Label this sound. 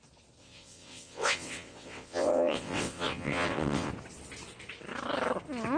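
dog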